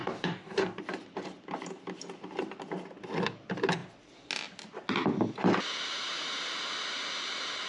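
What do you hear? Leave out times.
Clicks and knocks of tools and screws being handled on a workbench.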